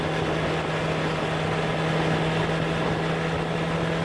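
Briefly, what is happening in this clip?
Motorcycle engine pulling through the gears, heard from the handlebars with wind noise.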